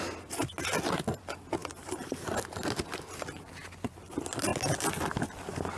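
Knife slicing through packing tape on a cardboard box, with the tape tearing and the cardboard crackling and scraping in several short bursts.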